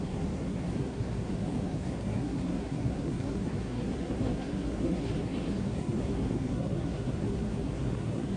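Jet airliner in flight heard from inside the passenger cabin: a steady engine and airflow rush, heaviest in the low range, with no change in level.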